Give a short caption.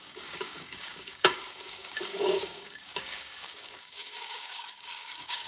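Raw chicken gizzards tipped from a plate and pushed by a plastic-gloved hand into a stainless steel Instant Pot inner pot with a little water in it: wet slaps and sharp clicks against the metal, with handling noise.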